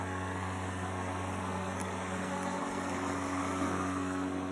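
Erbauer ELM18-Li 36V cordless lawnmower's electric motor and blade running at a steady hum as it is pushed over the lawn. The deck is at its highest cutting height, so the blade is barely cutting the grass.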